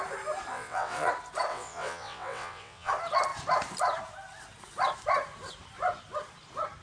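A German Shepherd Dog barking in short, repeated bursts, about one or two a second.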